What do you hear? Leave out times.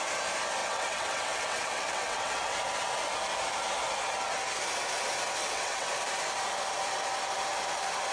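Handheld hair dryer running steadily while drying wet hair.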